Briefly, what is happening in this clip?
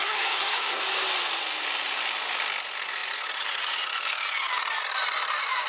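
10-amp, 1,200-watt corded circular saw running free at full speed with no wood in the blade.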